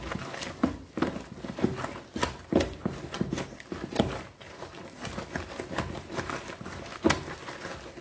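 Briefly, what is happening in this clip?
Wooden spoon stirring a thick, stiffening soap paste in a plastic bowl.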